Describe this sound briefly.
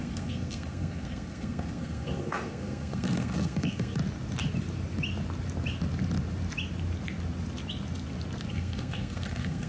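Two small dogs chewing pizza crust.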